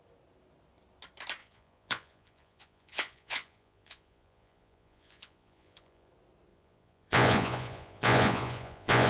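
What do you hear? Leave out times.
AR-15 rifle being handled, with scattered metallic clicks and clacks.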